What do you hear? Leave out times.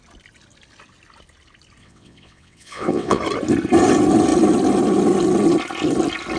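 1969 American-Standard Glenwall toilet flushing.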